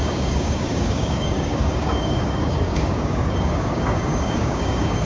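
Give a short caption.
Steady low rumble of distant city traffic, with a faint thin high tone running through it.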